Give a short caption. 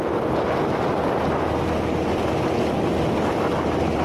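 Small fishing boat's motor running steadily under way, with wind and water rushing past the microphone.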